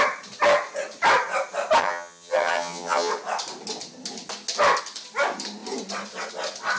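Boxer dog barking over and over in quick succession, sharp and loud, with a short lull about three and a half seconds in before the barking picks up again.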